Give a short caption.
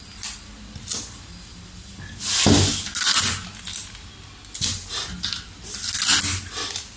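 Paper pattern pieces rustling and sliding across a table as they are moved and folded by hand. A dozen or so short, irregular rustles are mixed with a few light taps.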